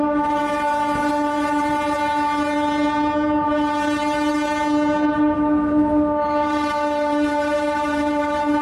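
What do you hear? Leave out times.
Train horn held in one long, steady blast. A rushing hiss rises and falls over it several times.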